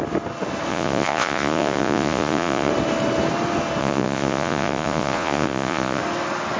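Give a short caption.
JCB 8060 mini excavator working.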